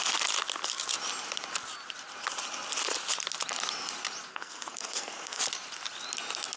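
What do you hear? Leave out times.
Plastic fishing-tackle package crinkling as it is opened and handled, with irregular crackles throughout.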